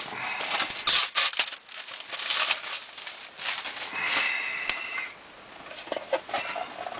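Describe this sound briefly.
Hands working in a 2012 Chevrolet Silverado's centre dash: scattered plastic clicks, knocks and rattles as the factory radio assembly is pulled out and the replacement navigation unit is set into the opening.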